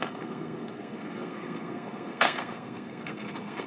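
Low background hiss with faint clicks of blister-carded die-cast cars being handled on a display rack, and one sharp plastic clack a little past halfway.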